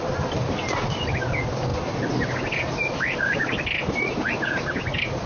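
White-rumped shama (murai batu) singing a quick run of varied short whistled notes, busiest in the second half, over a steady background hiss and low hum.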